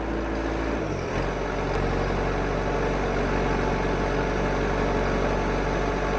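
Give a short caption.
Heavy vehicle engine running steadily.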